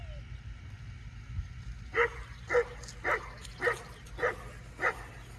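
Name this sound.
dog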